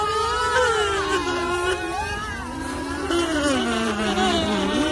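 Bee kazoos being hummed into, buzzy tones sliding slowly up and down in pitch, with two kazoos sounding at once at times.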